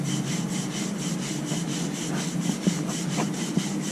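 Wooden rolling pin rolling a stuffed aloo paratha back and forth on a chakla rolling board: a steady rubbing, with a few light knocks.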